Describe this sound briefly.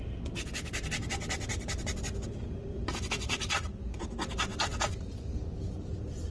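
Plastic scraper blade rasping old battery adhesive residue, softened with rubbing alcohol, off a MacBook Pro's aluminium top case in runs of quick back-and-forth strokes. Quieter stretches of rubbing come between the runs.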